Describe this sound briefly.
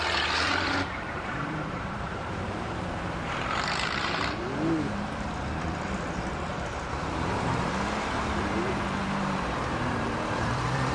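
Off-road vehicle engines running under load on a muddy track: first a Mercedes-Benz Unimog fire tender pulling up a slope.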